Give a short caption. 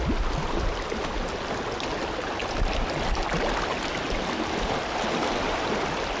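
Sea water lapping and washing around low shoreline rocks.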